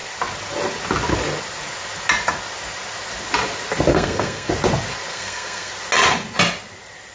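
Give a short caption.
Wooden spoons stirring and scraping in aluminium cooking pots, with scattered knocks and clinks of the pots and a metal lid.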